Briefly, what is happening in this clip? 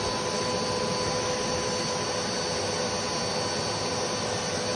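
Vacuum cleaner running steadily with a constant whine, its hose nozzle at a woodpile sucking in wasps from their nest.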